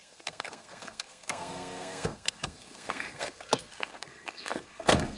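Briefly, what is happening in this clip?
Rustling, clicks and knocks of a handheld camera as someone climbs out of a 2000 Jeep Cherokee.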